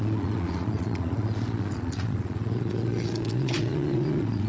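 Steady low motor drone, like a nearby engine running, with a few faint short clicks of a cleaver against a wooden chopping board.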